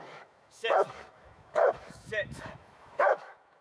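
A Rottweiler barks in protection training. There are four loud, sharp barks spaced about a second apart, with a softer one between the third and the fourth.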